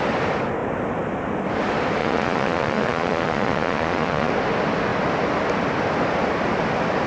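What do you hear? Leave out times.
A shallow mountain river rushing over rocks in white-water rapids.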